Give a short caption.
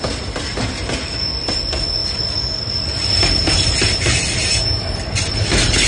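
Hopper wagons of a limestone freight train rolling past.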